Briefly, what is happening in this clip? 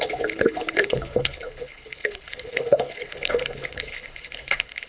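Water sounds picked up by a camera underwater.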